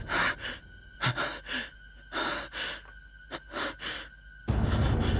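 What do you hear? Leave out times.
A man's heavy, shaky panting as he wakes with a start.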